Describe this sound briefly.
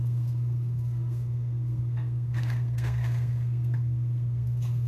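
Steady low hum from a stove with a large pan of jackfruit cooking in coconut milk, with scattered light clicks and knocks.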